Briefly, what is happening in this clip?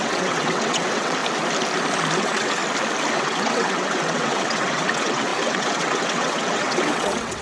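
Shallow creek running over rocks, a steady rushing.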